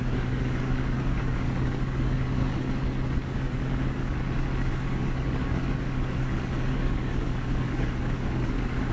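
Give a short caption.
Honda Gold Wing's flat-six engine pulling away from a stop and accelerating. Its pitch climbs and drops back several times as the dual-clutch transmission shifts up.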